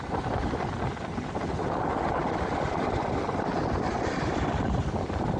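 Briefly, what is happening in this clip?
Wind gusting against the microphone in a rough, rumbling rush, with small waves breaking and washing up on a sandy beach.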